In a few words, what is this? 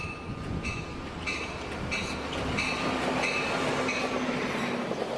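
train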